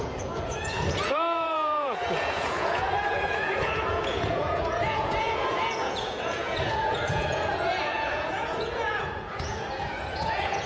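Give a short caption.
Basketball game in a gymnasium: a ball dribbled on the hardwood floor under constant shouting and calls from players and spectators, echoing in the large hall.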